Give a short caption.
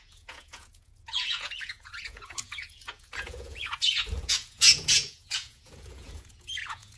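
Budgerigars chattering: quick runs of short chirps and warbles that come in bursts, with a few low thumps in between.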